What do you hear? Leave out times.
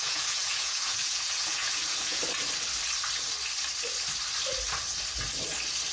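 Eggs frying in oil in a pan, a steady sizzle throughout. Now and then there are sharp knocks and clatters of kitchen utensils.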